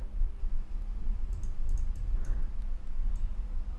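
A few faint computer mouse clicks, scattered and irregular, over a steady low hum.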